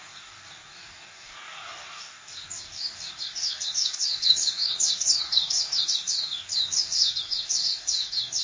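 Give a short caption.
Japanese white-eye singing: two long, rapid, twittering warbles of high notes.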